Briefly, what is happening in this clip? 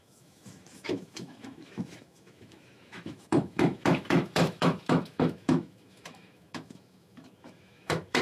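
Hammering with a wooden-handled hand tool on the wooden gunwale edge of a canvas-covered canoe.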